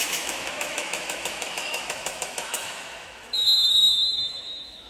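A fast, even rattling clatter over general hall noise stops a little under three seconds in; about half a second later a referee's whistle gives one long steady blast, lasting nearly two seconds.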